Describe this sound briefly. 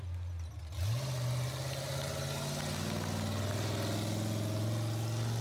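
Earthquake monster truck's engine revving hard under throttle.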